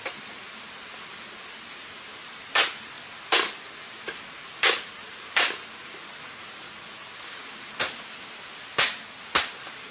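A blade chopping into branches and saplings: about a dozen sharp woody strikes at uneven intervals, each dying away quickly, over a steady background hiss.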